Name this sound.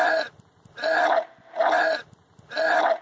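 retching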